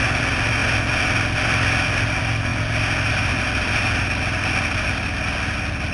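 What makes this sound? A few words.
motorcycle engine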